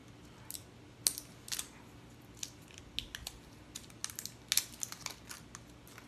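Scattered crinkles and small sharp clicks of thin plastic wrapping being picked at and torn open by hand to free a pair of AAA batteries.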